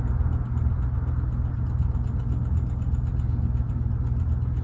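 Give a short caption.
Battery wall clock's movement ticking rapidly as it drives the hands forward while the clock sets itself, with faint, fast, even ticks. A steady low hum lies underneath.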